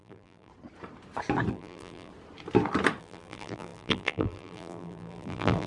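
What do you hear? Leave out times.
Goats jostling in a wooden goat house: a string of separate bumps and knocks against the boards.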